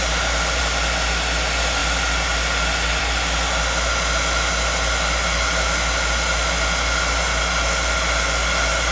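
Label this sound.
heat gun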